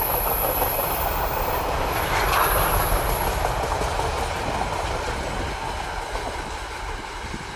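Freight train's container flat wagons rolling past, steel wheels running on the rails, with a brief wheel squeal about two seconds in. The noise thins toward the end as the last wagon passes.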